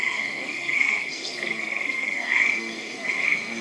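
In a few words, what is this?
frog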